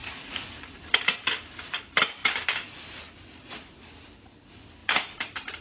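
Glass perfume bottles clinking against each other and against a glass tray as they are picked up and sorted: a string of sharp, irregular clinks.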